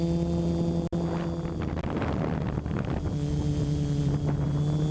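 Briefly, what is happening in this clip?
DJI F450 quadcopter's four motors and propellers humming steadily, heard from the onboard camera, with rushes of wind on the microphone.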